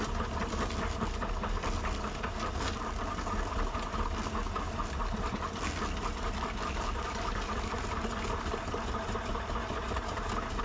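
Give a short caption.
Electric sewer machine turning a drain cable through a clogged main sewer line: a steady motor drone with fast, uneven clatter of the spinning cable in the pipe.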